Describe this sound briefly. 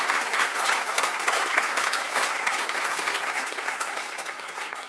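Audience applauding, many hands clapping at once: it starts suddenly, holds steady.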